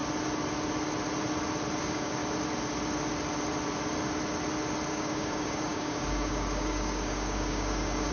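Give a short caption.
Loading conveyor machinery running steadily as gravel pours off the chute into a barge's hold, with a constant mechanical drone and hiss.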